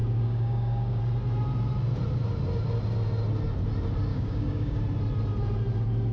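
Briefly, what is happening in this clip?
Late Model stock car's V8 engine running hard at racing speed, heard from inside the cockpit as a loud, steady drone.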